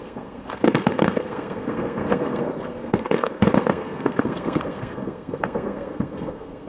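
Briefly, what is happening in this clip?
Fireworks going off around a town.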